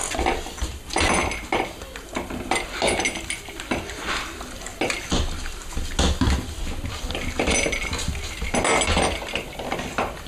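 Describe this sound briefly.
Cavalier King Charles Spaniel puppies playing on a tile floor among plastic toys: irregular clicks, taps and knocks of claws and toys on the tiles.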